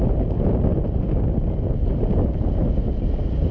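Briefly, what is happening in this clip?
Airflow of paraglider flight buffeting a GoPro's microphone: a loud, steady wind rumble that sits mostly in the low end.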